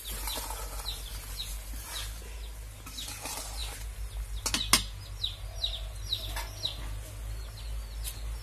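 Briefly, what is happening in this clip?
Metal spatula stirring fish curry in a steel wok, scraping and clinking against the pan with a few sharp knocks.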